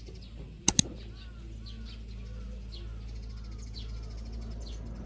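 Small birds chirping, with a run of short repeated chirps and higher chirps scattered throughout over a low steady background hum. Two sharp clicks in quick succession about half a second in are the loudest sound.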